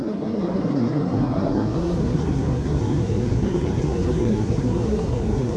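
Steady wind rumbling on the microphone over the continuous wash of ocean surf.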